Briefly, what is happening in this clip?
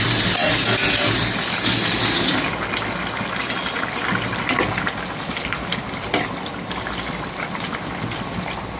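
Fish curry simmering and sizzling in a kadai.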